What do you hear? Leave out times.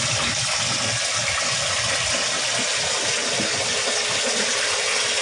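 Steady rush of water in a koi pond, aerated by a ring of air tubing bubbling under the surface.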